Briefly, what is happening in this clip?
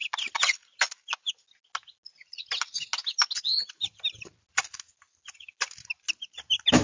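Bantam chickens clucking and calling while they feed, over many quick sharp taps of beaks pecking grain from a metal trough.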